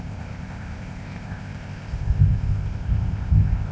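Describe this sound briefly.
Six-rotor DJI Agras T30 crop-spraying drone flying, its rotors giving a steady drone.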